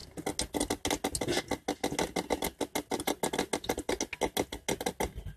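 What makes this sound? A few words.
dripping liquid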